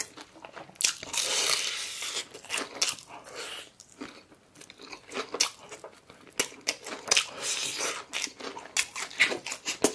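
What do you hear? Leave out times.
Close-miked biting and chewing of crispy fried chicken.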